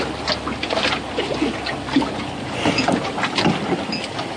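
Lake water lapping against a small aluminum boat's hull, with irregular light knocks and splashes several times a second as the boat rocks.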